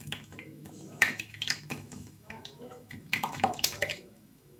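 Blue Glacier Slime (iceberg slime) being squeezed and pressed by hand on a tabletop, giving a run of sharp wet clicks and pops, with the loudest cluster a little past three seconds in.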